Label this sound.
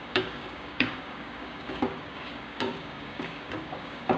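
frying pan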